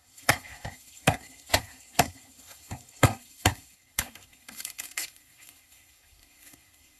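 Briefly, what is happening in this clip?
Machete chopping a green bamboo pole on a wooden block.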